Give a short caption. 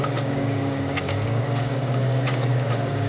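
Bobcat E10 mini excavator's small diesel engine running under hydraulic load as it digs.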